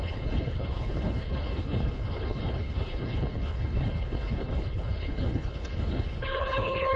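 A vehicle horn blows one steady single-note honk lasting about a second near the end, over the constant wind and road rush of a motorcycle riding at speed.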